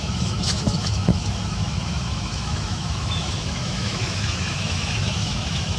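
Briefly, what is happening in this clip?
Steady low rumble of background noise, with a few faint sharp clicks scattered through it.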